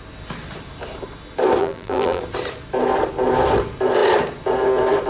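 Electric motor and gearbox of an RC Range Rover scale truck whirring in short throttle bursts as it climbs over sand and plastic blocks. The bursts start about one and a half seconds in.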